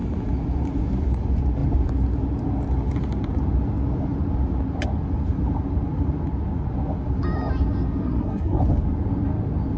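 Steady low rumble of a car driving at highway speed, tyres running on wet pavement, heard from inside the car.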